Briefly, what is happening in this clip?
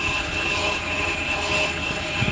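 Steady multi-tone electric whine of radio-controlled model construction machinery, the hydraulic pump and drive motors, as a model tracked excavator drives down a hook-lift truck's ramp and works its boom.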